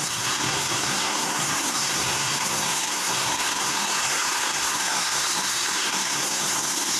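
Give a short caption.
Oxy-fuel flame-cutting torch on a CNC cutting machine hissing steadily as its oxygen jet burns through 20 mm mild steel plate.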